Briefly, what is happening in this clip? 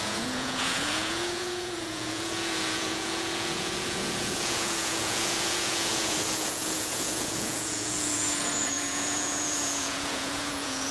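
A 5-inch FPV quadcopter's brushless motors and propellers, heard from its onboard camera: a steady buzzing whine whose pitch dips and rises several times as the throttle changes, over a constant rushing noise.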